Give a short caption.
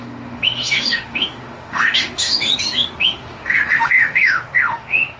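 White-rumped shama (murai batu) singing: a long run of short, varied phrases of rapid chattering notes and whistles, one after another with brief gaps, some notes sweeping high. A faint steady low hum runs underneath.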